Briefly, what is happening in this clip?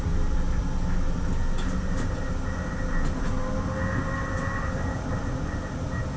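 Sporveien SL95 tram running along its line: a steady rumble of wheels on rails, broken by a few sharp clicks.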